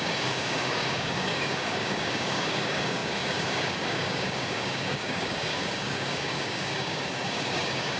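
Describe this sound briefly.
Freight train's covered hopper cars rolling past: steady rumble and clatter of steel wheels on the rails.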